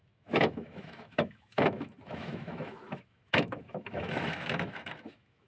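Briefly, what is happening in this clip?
Collapsible net crab traps being hauled and handled in a small open boat: irregular knocks and thuds against the hull, with rustling of netting, many times over.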